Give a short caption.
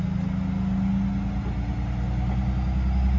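Diesel engine of a JR West KiHa 120 railcar running as it pulls away from the platform.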